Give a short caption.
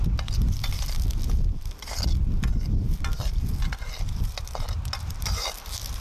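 Vegetables sizzling in a hand-forged wok over a wood campfire while a forged wok spoon stirs and scrapes them against the pan, with the fire crackling.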